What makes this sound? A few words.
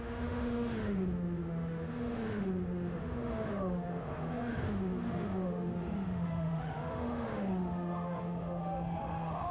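race car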